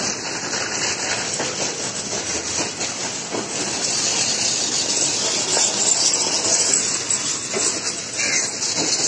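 Sleeper-class passenger coaches of an Indian Railways express rolling past a platform: a steady rumble and rattle of steel wheels on the rails, with faint clicks over the rail joints.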